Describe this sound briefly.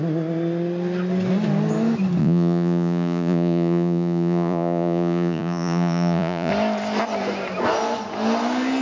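Rally cars driven flat out one after another, their engines held at high revs with sharp rises and drops at gearchanges and lifts.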